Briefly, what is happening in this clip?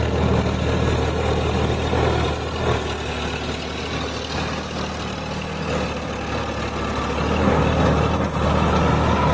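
Sonalika DI-50 RX tractor's diesel engine running steadily under load, driving a rotary tiller through dry soil.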